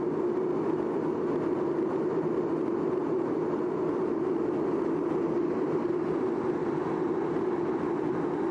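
Aircraft cabin noise in flight: the engines and airflow make a loud, steady drone that does not change.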